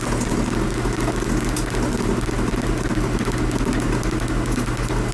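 Homemade rotary switch spinning, its contact wires clicking rapidly against the hard-drive bearing rollers as it makes and breaks the coil circuit, over a steady low hum.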